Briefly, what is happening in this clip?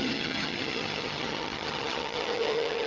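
Red DB Regio double-deck passenger coaches rolling past along the platform.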